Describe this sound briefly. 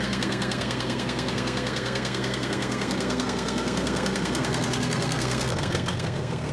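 Minneapolis-Moline 605 cubic inch six-cylinder magneto engine, just fired up, running steadily at idle.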